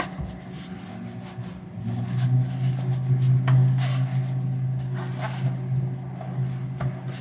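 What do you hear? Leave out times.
Neoprene lens cover being worked onto a telephoto lens barrel by hand: soft rubbing and sliding of the fabric against the lens with scattered small taps and clicks.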